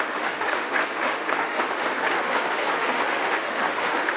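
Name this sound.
applause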